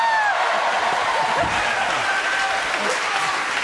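Studio audience applauding after a point in a mini-tennis game, with a short exclamation from a voice at the start.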